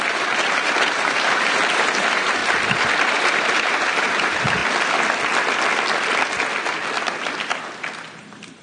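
Large audience applauding, dying away about eight seconds in.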